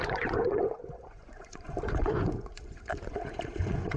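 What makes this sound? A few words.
water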